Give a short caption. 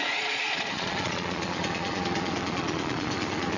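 A new portable petrol generator's small engine starts abruptly, catching straight away, and runs on with a steady drone. This is its first start, set on choke.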